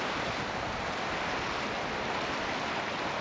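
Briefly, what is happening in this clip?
Steady surf washing on a sandy beach, mixed with wind buffeting the microphone.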